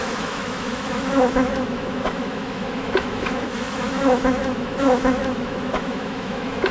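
Honeybees buzzing in numbers: a steady drone, with single bees passing close by so the pitch swells and falls every second or so. A few light ticks are heard as well.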